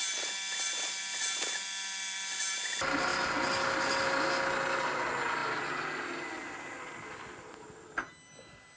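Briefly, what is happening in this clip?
Milling machine spindle running with a half-inch end mill, a steady machine whine.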